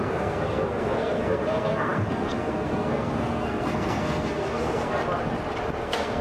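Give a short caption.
Steady engine hum of fire apparatus running at the scene.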